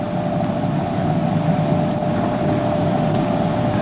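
Steady hiss with a constant mid-pitched hum, switching on abruptly at the start: background noise of an old film sound track.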